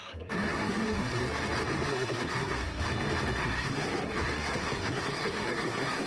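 Electric blender switching on about half a second in and running steadily at full speed, grinding shallots, garlic and chilies with a little oil into a spice paste.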